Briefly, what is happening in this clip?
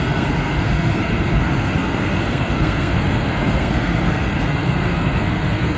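Upper Tahquamenon Falls, a wide waterfall, pouring into the river below: a steady, unbroken rush of falling water.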